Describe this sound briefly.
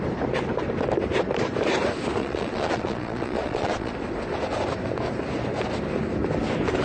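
Footsteps and handling noise from a handheld camera as its carrier walks, with scattered clicks and knocks.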